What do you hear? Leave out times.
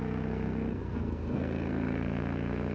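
Indian Scout Bobber V-twin engine running at cruising speed, heard from the rider's seat with wind rushing past.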